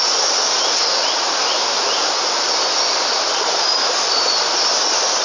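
Steady rush of flowing river water, with a few faint high chirps and one sharp click about a second in.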